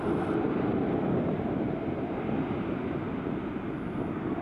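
Boeing 737-800's CFM56 jet engines at takeoff thrust during the takeoff roll: a steady, heavy rush of jet noise that slowly fades as the aircraft accelerates away.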